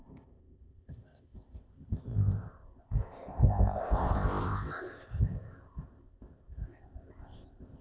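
A car passes close by, its tyre and engine noise swelling to a peak about three and a half seconds in and then fading away. Low gusts of wind rumble on the microphone of the moving bicycle throughout.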